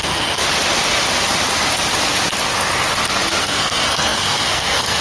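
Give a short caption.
Steady hiss of light rain falling on a concrete patio, with a few sharp ticks scattered through.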